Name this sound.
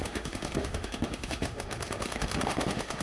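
paintball marker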